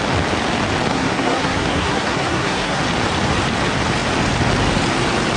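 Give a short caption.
Heavy rain falling steadily: an even, dense hiss of downpour with no let-up.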